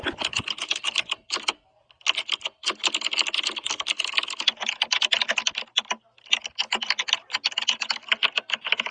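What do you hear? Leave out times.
Fast, continuous typing on a computer keyboard: a dense stream of key clicks with a few brief pauses.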